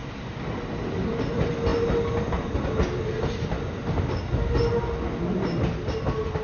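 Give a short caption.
Electric train running on rails, its wheels clacking over rail joints.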